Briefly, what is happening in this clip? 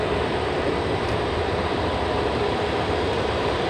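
Jet engines of an Airbus A380-841, its Rolls-Royce Trent 900 turbofans at taxi thrust: a steady rumble and hiss with a faint steady whine.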